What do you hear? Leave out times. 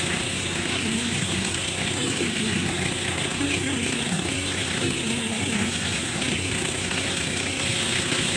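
Engine of a motorized bangka (Filipino outrigger boat) running steadily at an even speed.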